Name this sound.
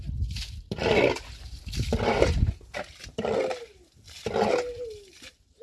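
water splash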